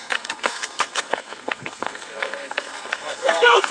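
Running footsteps of several cross-country runners on a gravel path: quick, irregular crunching steps. Near the end a man starts shouting.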